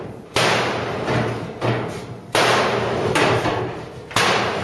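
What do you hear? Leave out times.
A hammer striking the steel bulkhead panel of a Ford Cortina Mk3 shell in a series of irregular blows, each ringing out in the metal.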